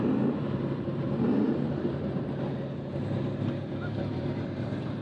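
Ferrari F40's twin-turbo V8 idling steadily, with an even low drone.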